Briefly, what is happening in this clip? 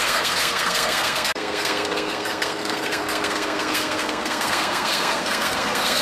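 Case IH Puma 165 CVT tractor's diesel engine running under load while the towed Elho rock picker digs through stony soil, with a dense, continuous clatter of stones and machinery.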